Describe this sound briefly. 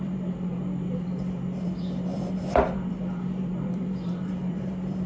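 Santoku knife slicing through a peeled raw potato.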